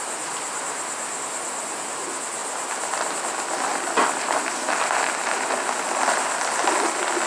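Tyres of a bare car chassis rolling over gravel, the crunching and crackling starting faint about two and a half seconds in and growing louder, with a few sharp cracks. Beneath it, a steady high insect drone.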